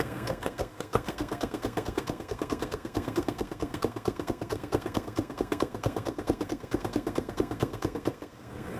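Hand-pressed plunger food chopper being pumped fast, its blades clacking about five times a second as it chops onion, cilantro and jalapeño. The clacking stops about a second before the end.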